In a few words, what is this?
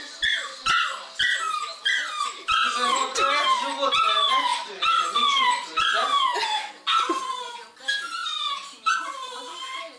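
dog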